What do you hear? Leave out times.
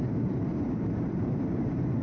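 Steady cabin noise of an Airbus A330-200 in flight: a constant low rumble of engines and airflow.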